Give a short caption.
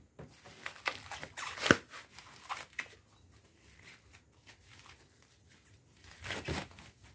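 Plastic wrapping rustling, crinkling and tearing in irregular bursts as wrapped engine parts are pulled out of a styrofoam box and unwrapped.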